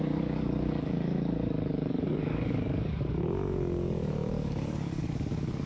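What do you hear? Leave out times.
Dirt bike engine running while being ridden over rough trail, its revs rising and falling constantly as the throttle is worked.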